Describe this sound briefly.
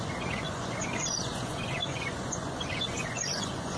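Outdoor ambience.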